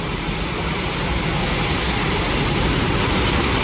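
Two Class 50 diesel locomotives, led by 50008 Thunderer with its English Electric 16-cylinder engine, approaching at the head of a train. The deep engine rumble grows steadily louder as they near.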